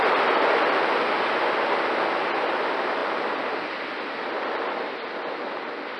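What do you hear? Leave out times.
Rushing airflow and ducted-fan noise of a Freewing MiG-29 RC jet with twin 80 mm electric ducted fans in flight, heard from a camera mounted on the airframe, with a faint steady fan tone.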